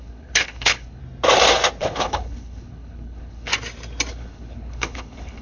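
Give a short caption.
Metal door hardware (antique lock trim and knob pieces) clinking and clattering against each other as it is handled, in short runs of rapid clinks with pauses between.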